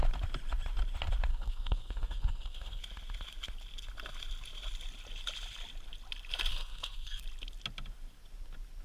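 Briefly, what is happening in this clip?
Reed and grass stems rustling, crackling and scraping against the plastic kayak hull as they are grabbed and pushed through, with some water sloshing.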